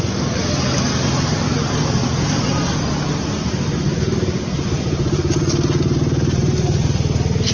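An engine running steadily, with a low, fast-pulsing hum that grows louder about halfway through.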